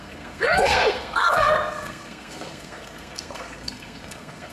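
Two short, high-pitched wordless cries from a child's voice about a second in, each rising and falling in pitch, followed by low room noise with a few faint clicks.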